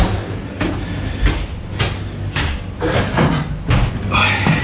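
Clattering metal knocks and rattles from handling at an old goods lift, roughly one every half second over a steady low hum, with a short scraping screech a little over four seconds in.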